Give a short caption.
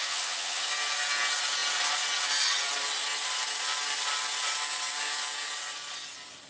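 Porter-Cable angle grinder with a 60-grit flap disc grinding rusted steel roof panel, stripping the rust back to bare metal. Its hiss and motor whine run steady.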